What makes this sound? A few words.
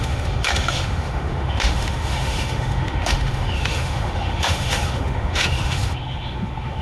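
hoe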